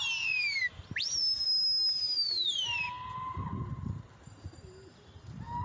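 Loud, shrill human whistling of the kind pigeon flyers use to work their flock: a whistle sliding down in pitch, then a long high whistle that rises sharply, holds and falls away about two and a half seconds in, followed by two softer, steady, lower whistle notes.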